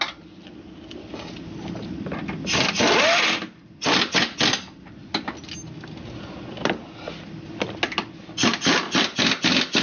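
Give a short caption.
Bolts on the underside of an Audi A4 being tightened.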